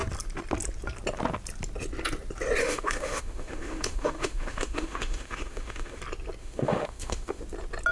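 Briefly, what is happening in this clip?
Close-miked chewing of mutton curry and rice, with a wooden spoon scraping and knocking against a glass bowl as food is scooped.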